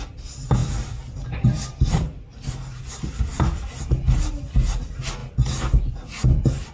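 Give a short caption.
A wooden spoon stirring thick flour-and-egg dough in a stainless steel mixing bowl, scraping and knocking against the bowl in irregular strokes.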